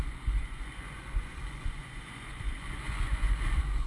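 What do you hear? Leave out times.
Wind buffeting the microphone of a head-mounted camera while skiing downhill, a gusty rumble that swells and falls with speed, over the hiss of skis sliding on packed snow.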